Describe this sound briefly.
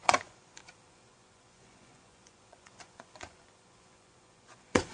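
Scattered light taps and clicks of a boxed figure's cardboard-and-plastic window packaging being handled.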